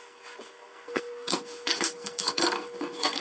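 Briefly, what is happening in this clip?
Light clicks and knocks of wooden box pieces being picked up and set down on a wooden table.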